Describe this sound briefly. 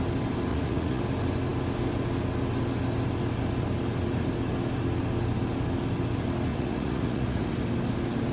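Light aircraft's engine and propeller running steadily in level flight, heard from inside the cabin: an even, unchanging hum.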